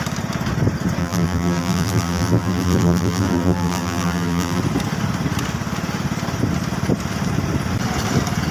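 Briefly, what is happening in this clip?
Small motorcycle engine running steadily while riding along a dirt road.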